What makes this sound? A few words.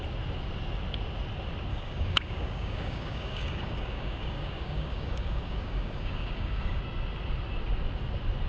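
ambient noise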